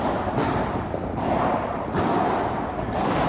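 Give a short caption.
Padel rally.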